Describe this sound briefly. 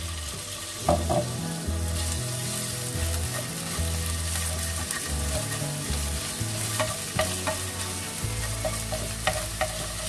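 Pieces of food sizzling in hot oil in a nonstick frying pan.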